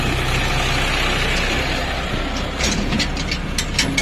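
John Deere 5050D tractor's three-cylinder diesel engine running as it drives past close by towing a trolley, growing fainter about halfway through as it pulls away. From about three seconds in, the steel trolley rattles and clanks over the rough ground.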